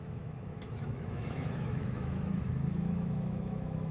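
A motor vehicle's engine passing nearby, its low hum swelling to a peak about three seconds in and then easing. A ladle clinks once against the pan about a second in.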